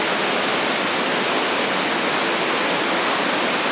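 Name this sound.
waterfall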